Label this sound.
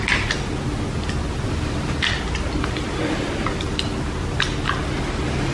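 cable connector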